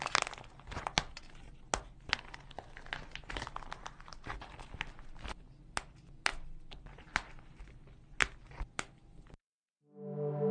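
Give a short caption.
A hard painted shell cracked and crunched apart by hand over a crumbly filling.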